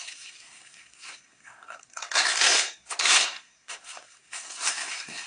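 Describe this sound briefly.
Clear plastic wrapping crinkling and rustling as hands unwrap small packed items.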